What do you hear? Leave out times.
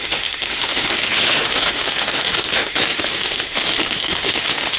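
Plastic mailer bag crinkling and rustling as it is opened and cellophane-wrapped cigars are pulled out.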